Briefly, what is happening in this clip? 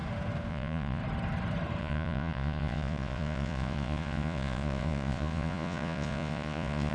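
KAI diesel-electric locomotive running loud and steady as it approaches and passes, hauling a train of hopper wagons.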